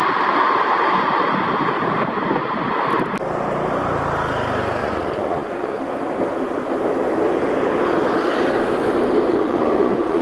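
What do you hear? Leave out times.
Turboprop engines and propellers of a four-engine C-130 Hercules military transport running on the runway, a dense engine noise that grows steadily louder.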